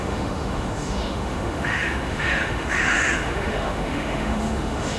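Harsh bird calls, three in quick succession about two seconds in, the last the loudest, over faint background chirping.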